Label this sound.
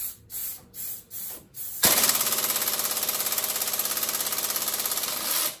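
impact wrench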